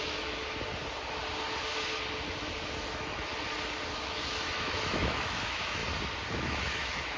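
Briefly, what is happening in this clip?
Airbus A380 jet engines running as the four-engined airliner taxis.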